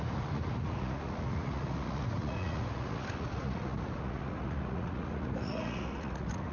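Steady low outdoor rumble, the wind-and-traffic kind of background noise, with a couple of faint clicks about halfway through.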